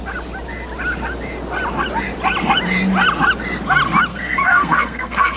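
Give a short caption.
A herd of zebras giving short, barking alarm calls, many voices overlapping.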